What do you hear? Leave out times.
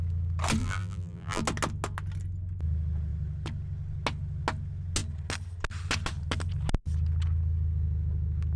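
A car's tyre rolling over toys and plastic containers, crushing them in a run of sharp cracks and crunches of breaking plastic, over the car's low engine rumble.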